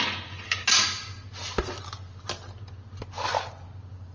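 Kitchen handling noises as fried puris are set out on a plate: a few sharp knocks and clatters of dishes and utensils with some scraping and rustling, the loudest about half a second in, over a steady low hum.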